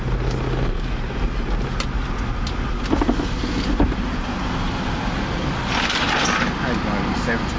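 Car engine and road noise heard from inside the cabin as the vehicle rolls slowly forward, a steady low rumble. A short rush of noise comes about five and a half seconds in.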